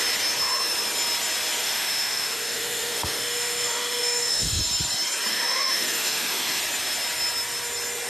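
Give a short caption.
Dyson DC16 (Root 6) cordless handheld vacuum with a crevice tool running steadily: a high, even motor whine over rushing air.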